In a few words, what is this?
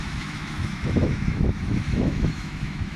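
tractor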